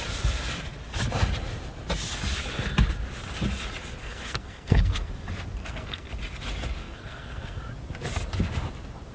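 Hands stretching and working a genuine-leather steering wheel cover onto the wheel rim: scattered rubbing and scuffing of leather, with a few soft thumps, the loudest about four and a half seconds in.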